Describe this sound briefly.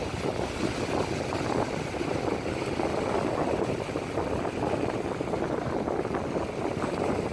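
Small surf waves breaking and washing up a sandy beach: a steady rushing noise that swells and eases.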